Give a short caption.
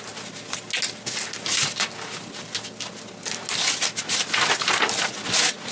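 Paper plan sheets being pulled off foam board by hand.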